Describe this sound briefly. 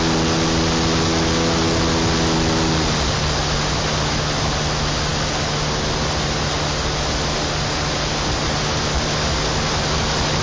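Radio-controlled model airplane engine and propeller running steadily in flight, heard close up from on board.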